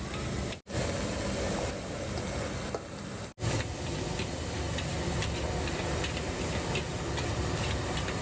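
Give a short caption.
Metal spatula and ladle scraping and clattering in a wok as fried rice is stir-fried, with sizzling.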